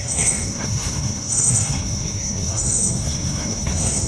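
Outdoor insect chorus: a steady high-pitched trill runs throughout, with a louder, higher pulsed call repeating about every 1.3 seconds.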